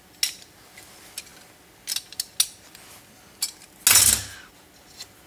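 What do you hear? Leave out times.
A metal spring ground clamp, heavy welding cable and hand pliers clanking and clicking against a steel workbench as the clamp is unbolted from the cable. About half a dozen loud sharp clanks stand out among lighter clicks and rattles.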